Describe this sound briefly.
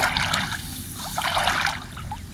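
Footsteps wading through shallow water in a flooded rice paddy.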